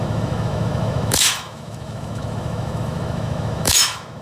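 Two gunshots from a shoulder-fired long gun, about two and a half seconds apart, each a sharp crack that dies away quickly.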